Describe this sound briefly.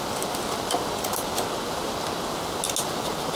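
Small metal clicks and clinks of an Allen wrench, screws and brackets being handled while the aluminium extrusion frame of a Creality CR-10S 3D printer is assembled, scattered and sparse.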